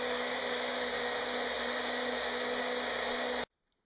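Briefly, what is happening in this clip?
A steady electric motor running at full speed with a constant hum.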